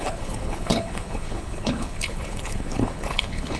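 Close-miked chewing and biting while two people eat stir-fried chicken liver and chicken feet with rice by hand: soft, scattered mouth smacks and small clicks.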